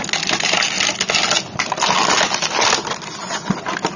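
Clear plastic packaging bag crinkling as hands handle it, with dense crackling and many small clicks of the plastic toy parts inside.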